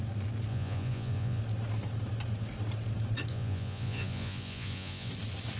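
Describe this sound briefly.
Eggplant slices frying in hot oil in a frying pan.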